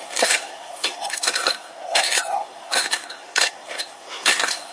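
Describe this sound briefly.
Prospecting pick chopping into stony ground around a tree root.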